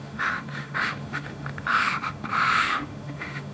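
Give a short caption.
Black marker pen scratching across a shikishi board in quick sketching strokes, mostly short flicks with a few longer strokes, over a low steady hum.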